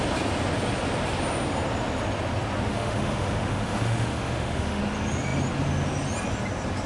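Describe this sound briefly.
Empty autorack freight cars rolling away, their wheel noise slowly fading, mixed with road traffic at the grade crossing.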